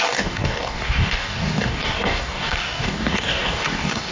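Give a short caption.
Cross-country skis sliding and scraping over thin snow.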